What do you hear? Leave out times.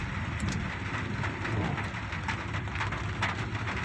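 Car driving on a wet, waterlogged street, heard from inside the cabin: a steady low engine hum under a constant hiss of road and water noise, with a few faint knocks.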